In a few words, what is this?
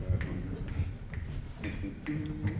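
clicks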